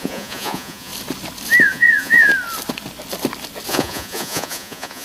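Horses' hooves thudding on turf as they come up to the fence, a scatter of soft knocks with a sharper one about three and a half seconds in. About one and a half seconds in, three short whistled notes, the last sliding down.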